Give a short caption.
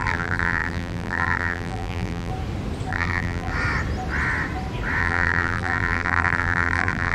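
House crow cawing over and over: harsh caws in runs, some packed close together and some spaced apart.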